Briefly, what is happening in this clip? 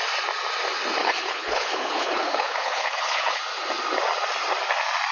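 Steady running noise of a John Deere combine harvesting soybeans, its engine and threshing and spreading machinery working through the crop.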